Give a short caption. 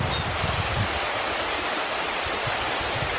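Shallow stream running over rocks, a steady rushing of water.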